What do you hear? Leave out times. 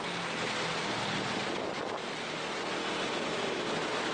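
Petrol running from a pump nozzle into a motorbike's fuel tank.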